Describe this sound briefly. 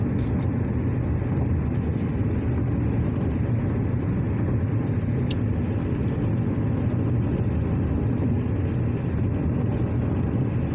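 Steady road noise heard inside a moving car's cabin: an even low rumble that does not let up.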